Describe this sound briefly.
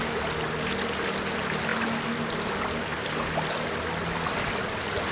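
Steady rushing of a flowing stream.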